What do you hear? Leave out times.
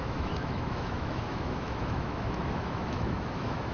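Steady rushing noise of a motorboat under way, its engine, the water and wind on the microphone blended together.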